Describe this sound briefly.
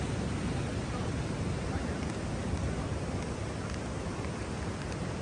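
Steady rushing of wind buffeting the microphone, with ocean surf beneath it.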